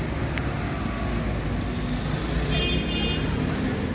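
Steady low rumble of city street traffic, with a short high beep a little past the middle.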